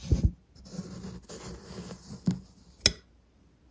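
Small labware being handled on a bench: a soft knock, light rubbing and scraping of plastic and glass, then a sharp click about three seconds in.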